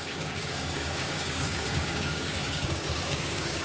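A steady low rumble with an even hiss over it, holding level with no distinct events.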